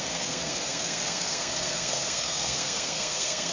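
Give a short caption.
Pressure washer running, its water jet hissing against concrete tank walls, with a steady motor hum underneath.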